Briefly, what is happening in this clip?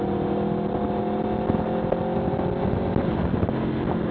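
Aprilia Tuono V4 1100 Factory's V4 engine running at steady mid revs while cruising, its pitch drifting gently up and down.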